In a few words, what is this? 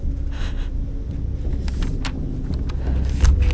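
rumble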